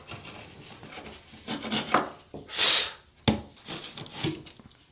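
A metal blade scraping old caulk off the rim of a bathtub where it meets the wall, in short irregular strokes. There is a sharp click about three and a half seconds in.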